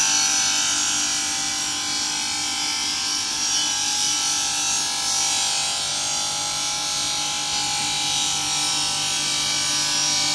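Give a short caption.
Electric motors of an artificial-stone cutting machine running steadily, a high whirring hiss over a few steady tones.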